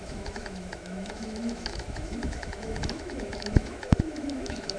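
Sheepadoodle puppies making short, low grumbling growls as they play. Light ticking runs throughout, and there are two sharp knocks about four seconds in.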